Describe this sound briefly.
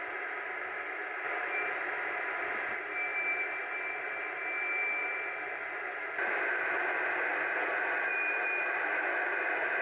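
Yaesu all-mode transceiver receiving in USB on 143.048 MHz: steady receiver hiss with short whistle-like tone pings from meteor-scatter reflections.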